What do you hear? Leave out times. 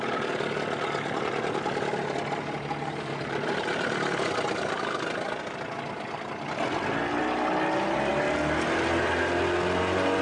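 1993 Evinrude 30 hp two-stroke outboard running with the boat under way, over wind and water noise.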